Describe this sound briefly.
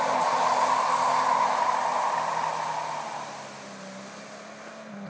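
Jeep Cherokee XJ doing a burnout.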